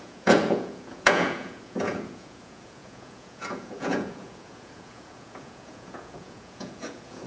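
Metal knocks and clunks from inside a bare steel car door as the window track is worked by hand: two loud knocks about half a second and a second in, then softer ones every second or so.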